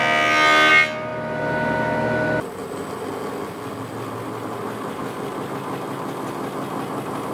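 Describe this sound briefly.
Woodworking machines milling lumber: a bandsaw running and cutting through a board, with the sound changing abruptly several times.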